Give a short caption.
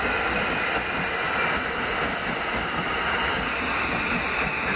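New York City Subway R160 train with Alstom propulsion passing on a nearby track.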